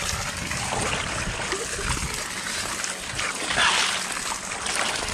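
Pool water sloshing and splashing around a wading elephant, with a brief louder splash about four seconds in.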